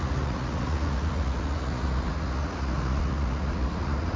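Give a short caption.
City street traffic: a steady low rumble of car engines and tyres.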